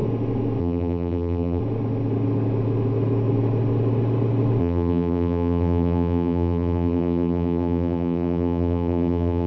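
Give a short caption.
Honda Gold Wing motorcycle cruising at steady highway speed: an even engine drone with wind noise rushing over the mounted camera.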